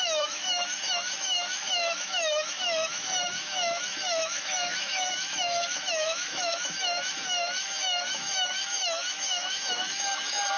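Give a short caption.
Handheld electric planer running under load on hardwood, a high motor whine whose pitch dips and recovers again and again as the blades bite.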